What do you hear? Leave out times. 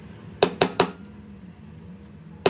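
Small metal craft tools clicking.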